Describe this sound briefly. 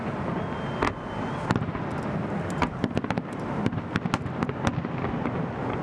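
Aerial fireworks shells bursting in quick succession: a dense barrage of sharp bangs over a continuous rumble of booms and crackle.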